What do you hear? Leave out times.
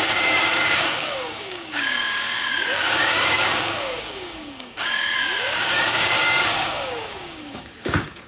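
Greenworks cordless stick vacuum's motor switched on.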